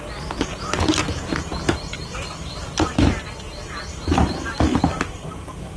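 Scattered clicks and knocks of wires and a plastic electrical fitting being handled on a workbench, the loudest a few knocks about three and four and a half seconds in, over a faint steady low hum.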